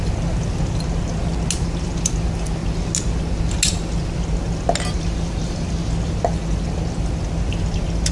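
Metal screw cap of a glass sake bottle being twisted open by hand, giving scattered sharp clicks and ticks, the loudest about three and a half seconds in, over a steady low hum.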